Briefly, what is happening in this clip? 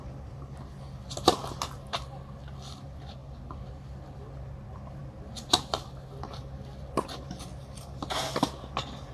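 Tennis ball being hit back and forth with rackets on a clay court.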